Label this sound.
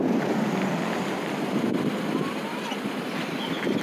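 car engine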